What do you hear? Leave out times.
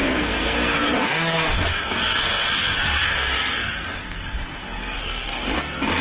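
Motocross bike engine heard from an onboard camera, revving up and falling back again and again as the rider accelerates and shuts off through the corners. Sharp knocks and clatter come several times as the bike crashes over ruts and bumps.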